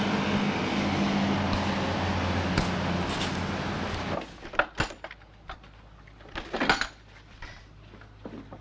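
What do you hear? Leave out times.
Steady street traffic noise heard from high up outside a building.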